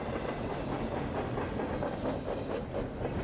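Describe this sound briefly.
Double-stack container well cars of a freight train rolling past: a steady, loud rumble and clatter of steel wheels on the rails.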